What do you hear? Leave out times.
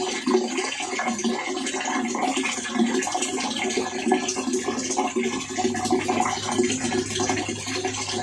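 Steady rush of running water in an agarwood-oil distillation rig.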